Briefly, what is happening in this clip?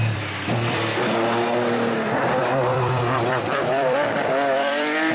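Hillclimb race cars, a single-seater and sports prototypes, accelerating hard through bends one after another. The engine note climbs and drops again and again with each gear change and lift of the throttle.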